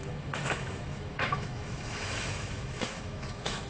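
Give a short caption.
Machete blade chopping into branches.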